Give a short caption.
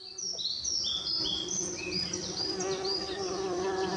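Insects buzzing, a steady drone that wavers in pitch, with small birds twittering high above it.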